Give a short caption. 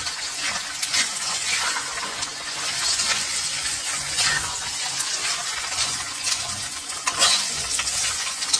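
Shrimp paste (alamang) and pork sizzling in a stainless-steel wok while a metal spatula stirs and scrapes through it, with sharp clinks of the spatula on the pan.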